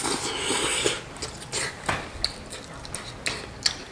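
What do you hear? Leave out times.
A person eating noodles: slurping in a mouthful.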